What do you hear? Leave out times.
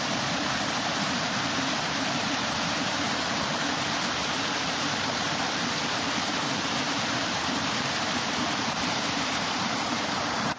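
Steady rush of water pouring and churning down the stepped concrete weirs of a fish ladder.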